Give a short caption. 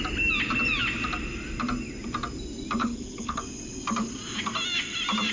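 Tropical rainforest evening chorus: many short, arched whistled calls and chirps from birds or frogs over a steady high insect drone.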